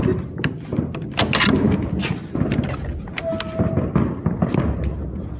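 Firecrackers going off irregularly: scattered sharp pops with louder bangs about one and a half seconds in and near the end, over a low rumble.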